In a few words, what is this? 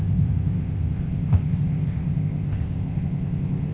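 car engine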